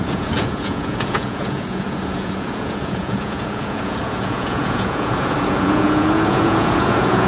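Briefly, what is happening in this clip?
Isuzu Elf NKR71 diesel truck engine heard from inside the cab while driving, with tyre and road noise underneath. The engine note climbs steadily as the truck accelerates, holds.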